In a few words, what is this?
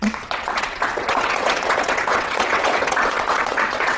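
applause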